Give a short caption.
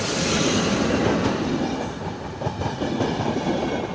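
A locomotive-hauled passenger train passing close by.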